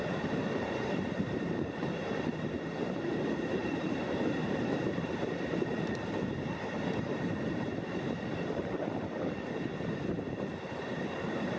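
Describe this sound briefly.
Empty flat freight wagons rolling past on a departing train, a steady rumble and clatter of steel wheels on the rails with a thin high-pitched ringing tone over it.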